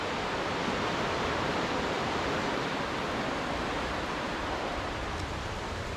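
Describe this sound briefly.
Ocean surf.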